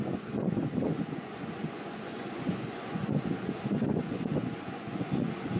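Wind buffeting the microphone in irregular gusts over the steady drone of the fishing boat's engine.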